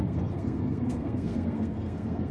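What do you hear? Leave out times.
Running noise inside a Tobu 500 series Revaty electric train car: a steady low rumble of wheels on rail.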